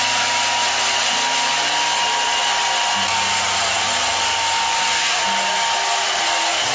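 Corded wall-mounted hair dryer blowing steadily, a dense even rush of air with a thin steady whine from its motor.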